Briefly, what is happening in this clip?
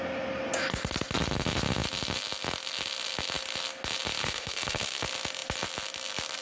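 Multipro MIG/MAG 200G-SP welder arc-welding thin 1.5 mm steel plate at about 55 amps.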